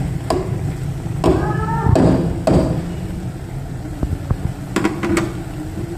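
Metal ladle knocking and scraping against a metal cooking pot while stirring a thick curry: a cluster of sharp knocks about one and a half seconds in, then a few lighter ones later.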